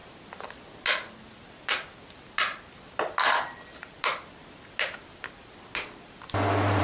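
A bar of dark chocolate being broken by hand, square by square, over a stainless steel bowl: about nine sharp snaps, roughly one a second or a little faster. Near the end the sound cuts to a steady hiss with a low hum from a pot of water heating on an induction hob.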